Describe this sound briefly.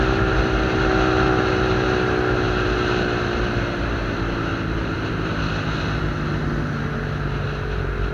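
Honda Winner 150 single-cylinder motorcycle with a modified, opened-up exhaust accelerating hard through the gears.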